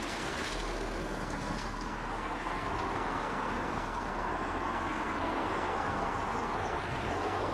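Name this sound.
jet airliner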